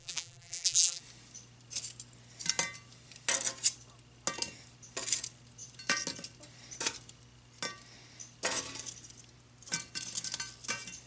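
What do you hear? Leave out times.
Steel tongs clinking against a cast iron Dutch oven lid as lumps of natural charcoal are set on it.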